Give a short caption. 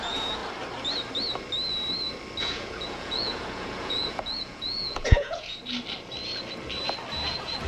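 An ear whistle: a woman pinches her nose shut with a tissue and forces air out through her ear, making a thin, high whistle that warbles in many short notes around one pitch.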